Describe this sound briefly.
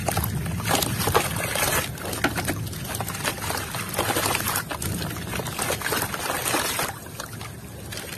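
Dry block of red soil crumbled by hand into a basin of water: a steady crunchy crumbling, with crackles and splashing and sloshing as lumps drop into the water. It rises and falls in loudness, with short lulls between handfuls.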